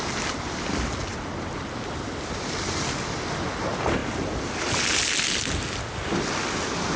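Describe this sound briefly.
Lake Erie waves washing against a concrete seawall, with a steady wash of water broken by several louder splashes as bigger waves hit the wall. Wind buffets the microphone with a low rumble underneath.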